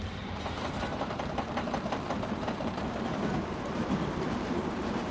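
Small family roller coaster train running on its steel track: a steady rattling clatter of wheels and cars, with dense clicking at its busiest in the first half.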